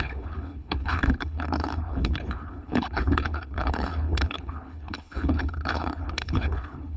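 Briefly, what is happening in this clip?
Single scull under way in a race: water rushing along the hull over a steady low rumble. Frequent knocks and clatters come from the oars working in their oarlocks and the boat's fittings.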